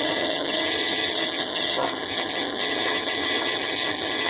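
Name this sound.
TIG welder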